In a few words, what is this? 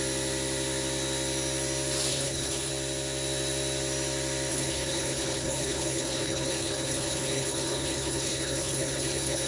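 air compressor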